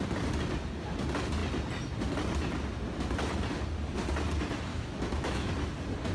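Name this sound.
freight train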